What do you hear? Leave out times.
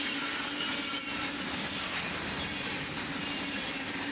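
Freight train of covered hopper cars rolling past close by.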